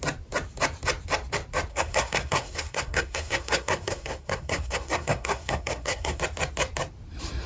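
Pencil scratching quick short strokes across watercolor journal paper, hatching grass texture: a fast, even run of scratchy strokes, about five a second, with a short pause about six and a half seconds in.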